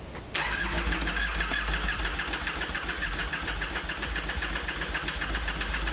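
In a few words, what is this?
motorcycle starter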